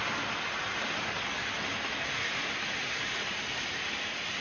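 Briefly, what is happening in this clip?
Märklin ICE 4 model train running on the layout's track: a steady rushing rattle of metal wheels rolling on the rails.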